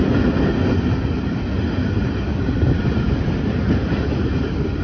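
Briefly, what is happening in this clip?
A train running on the rails: a steady, loud running noise with scattered clicks of wheels over the track.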